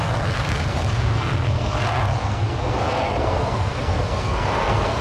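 Dassault Rafale's twin Snecma M88 turbofans at full afterburner during takeoff and lift-off: loud, steady jet noise with a strong low rumble.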